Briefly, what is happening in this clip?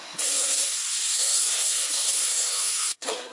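Metalworking on a steel frame: scraping and rubbing from hand work.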